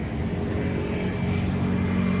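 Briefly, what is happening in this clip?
A motor vehicle passing on the road.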